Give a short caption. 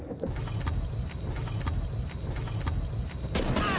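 Small-arms gunfire: a rapid, irregular string of shots over a low rumble.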